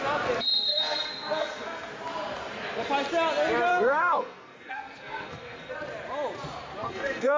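Wrestlers' shoes squeaking and scuffing on a wrestling mat in a large gym, with people talking around the mat. There is a few short rising-and-falling squeaks, one a little past the middle and one near the end.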